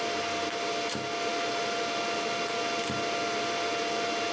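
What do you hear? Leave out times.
Inverter stick welder running with a steady whir and a constant whine.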